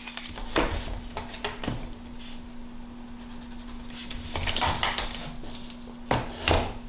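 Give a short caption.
Small handling sounds of a tape measure and pencil on pine floorboards: scattered clicks, taps and scrapes as the tape is laid out and marks are made, over a steady low hum.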